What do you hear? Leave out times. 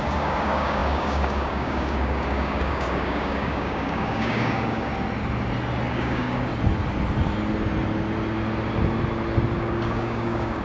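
Diesel locomotive of an approaching coal train: a steady low engine drone with a few held low tones, growing slightly louder as it nears.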